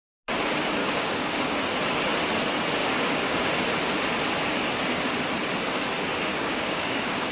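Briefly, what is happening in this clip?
Heavy rain falling steadily on a flat concrete rooftop: a continuous hiss with a few scattered drop ticks.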